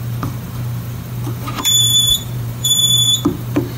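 A fire alarm control panel's built-in sounder gives two short, high beeps about a second apart as its buttons are pressed and the alarm is reset. A few faint button clicks and a steady low hum run underneath.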